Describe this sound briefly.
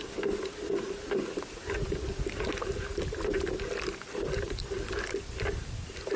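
A wooden stick stirring chalk slurry in a plastic bucket.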